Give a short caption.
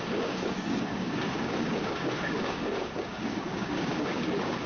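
A diesel-hauled passenger train passing close by.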